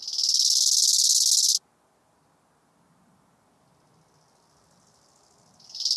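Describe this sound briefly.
Bow-winged grasshopper (Chorthippus biguttulus) stridulating, rubbing its hind legs against its wings.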